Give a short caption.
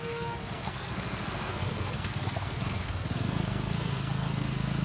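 Feet wading and splashing through muddy floodwater on a street, under a steady wash of motor vehicle engines.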